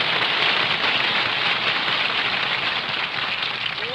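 Studio audience applauding, a dense steady clatter of clapping that eases slightly near the end. It is heard through a narrow-band 1940s radio transcription recording.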